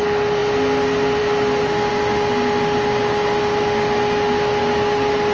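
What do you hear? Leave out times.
Homemade CNC machine running a laser engraving: a steady whine over a hiss of moving air from its fans, with faint stepping notes from the motors coming and going as the laser head traces the design.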